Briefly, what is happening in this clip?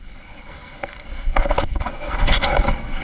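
Skis sliding and scraping through snow, with many short scrapes and clicks, heard from a camera worn on the skier's chest.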